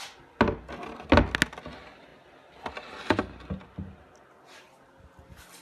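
Wooden knocks and thuds from the cabinet of an upright piano being opened to expose its hammers and strings. There are several sharp knocks in the first half, the loudest about one and a half seconds in, then quieter rustling.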